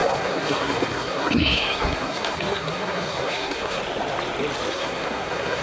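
Steady rush of shallow river water with scattered small knocks, and a brief low thud about one and a half seconds in.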